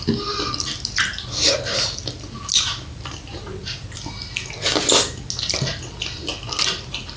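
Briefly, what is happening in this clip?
Close-miked chewing and lip-smacking of a person eating rice and dal with her fingers: irregular wet clicks and smacks, a few louder than the rest.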